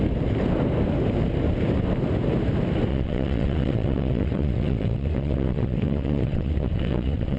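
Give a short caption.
Steady wind noise buffeting the camera microphone of a mountain bike rolling down a dirt and gravel road, mixed with tyre rumble over the surface.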